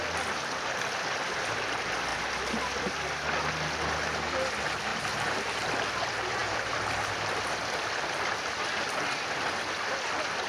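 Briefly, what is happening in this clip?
Shallow rocky stream rushing and splashing over stones in small rapids: a steady, even rush of water.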